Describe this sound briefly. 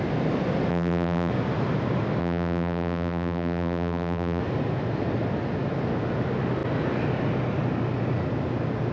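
Steady road and wind noise from riding through dense city traffic, mostly motorbikes.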